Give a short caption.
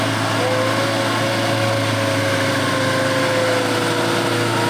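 Off-road 4x4's engine running steadily under load as the vehicle crawls through deep mud.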